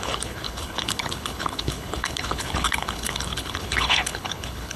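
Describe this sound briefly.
Dog eating ground turkey close to the microphone: irregular chewing, smacking and mouth clicks.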